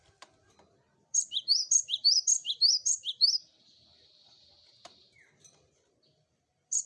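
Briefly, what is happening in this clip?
Great tit singing.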